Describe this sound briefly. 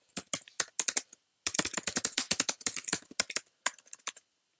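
Typing on a computer keyboard.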